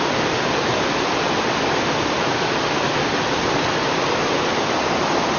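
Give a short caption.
Steady rush of fast-flowing water from a forest creek and waterfall running high and muddy after a flood.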